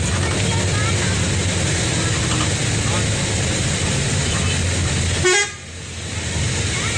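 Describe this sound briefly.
A moving bus heard from inside: the engine's steady drone and road noise, with horn toots.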